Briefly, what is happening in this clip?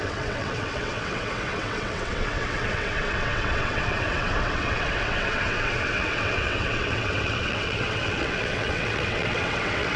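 Boeing 737 jet engines.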